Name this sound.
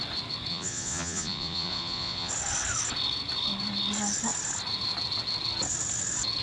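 insects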